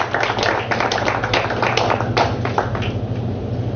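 A small audience clapping, the separate claps thinning out and fading over the last second.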